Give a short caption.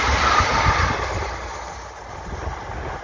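A train passing at speed.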